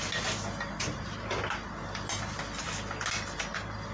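Irregular clicks and light knocks of plastic and metal parts as an opened molded-case circuit breaker is handled and its trip unit is lifted off, about six sharp clicks in all, over a steady low hum.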